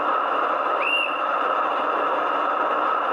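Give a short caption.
Sound module of a Piko V36 G-scale model diesel locomotive playing through its small loudspeaker: the diesel engine idles steadily.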